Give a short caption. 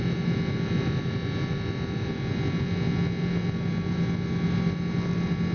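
Boeing 777 cabin noise during the climb: a steady jet-engine drone with rushing air, heard from inside the cabin.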